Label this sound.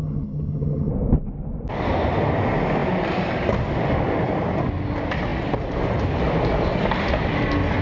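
skateboard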